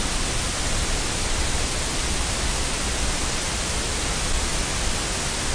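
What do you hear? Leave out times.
Loud, steady hiss of static from the eagle nest camera's microphone feed, with a few faint, short, high chirps.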